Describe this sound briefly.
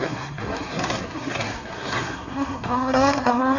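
Drift car's engine running hard, its pitch swinging up and down again and again as the throttle is worked through the slide, with tyre squeal.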